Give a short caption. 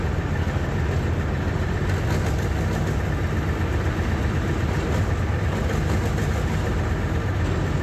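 Engine running steadily at idle.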